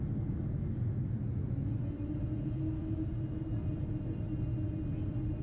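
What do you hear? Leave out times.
Boeing 777-300 cabin noise while taxiing: a steady low rumble of the engines and airframe.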